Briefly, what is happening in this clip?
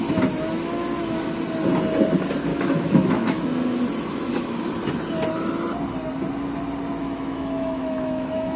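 JCB 3DX backhoe loader's diesel engine running under load while the backhoe and loader work, with a steady whine that wavers and shifts in pitch as the load changes. Occasional sharp knocks.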